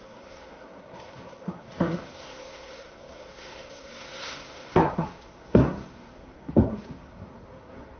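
Knocks and thumps from a person clambering over artificial rockwork. There is one small knock about two seconds in, then three louder thumps in quick succession in the second half, over a faint steady hum.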